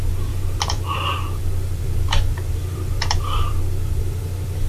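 Computer mouse buttons clicking: a few sharp clicks spaced a second or so apart, some in quick press-and-release pairs, over a steady low hum.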